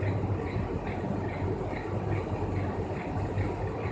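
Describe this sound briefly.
Film web-handling machine running steadily.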